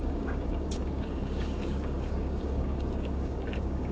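Steady low rumble of a parked car running, heard inside the cabin, with a few faint clicks of a plastic fork against a takeout bowl.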